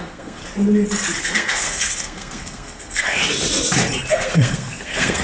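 People's voices talking intermittently, with one short, loud vocal sound falling in pitch about three-quarters of the way through.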